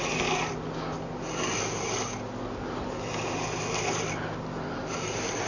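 Long flax fibres drawn through the steel pins of a hackle comb, giving a faint swishing rasp in four or five repeated strokes, about one every second and a half, as the tangled bundle is re-combed.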